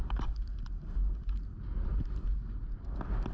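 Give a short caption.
Wind rumbling on a GoPro action-camera microphone during a fast descent through deep powder snow, with the hiss of snow sliding under the rider and scattered knocks and clicks.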